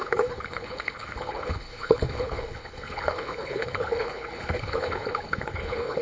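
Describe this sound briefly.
Muffled underwater noise in a swimming pool: a steady hum under irregular louder swells of bubbling from scuba divers' regulator breathing.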